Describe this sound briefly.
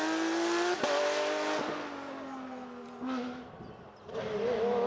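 Porsche 911 rally cars' flat-six engines at full throttle, revving up through the gears with the pitch climbing and dropping at each gearchange, as several cars pass in turn.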